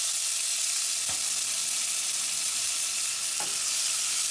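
Cumin seeds, green chilies and freshly added ginger-garlic paste sizzling steadily in hot oil in a nonstick pan. A wooden spatula stirring them sounds briefly against the pan twice, about a second in and again past three and a half seconds.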